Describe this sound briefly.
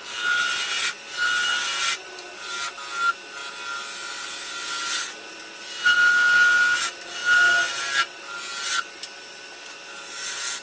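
Wood lathe spinning a beech blank while a turning tool cuts into it in repeated short passes.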